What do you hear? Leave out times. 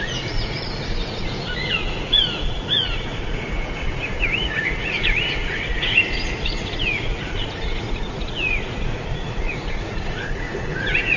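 Small birds chirping and twittering: many short, quick calls and trills keep going without a break.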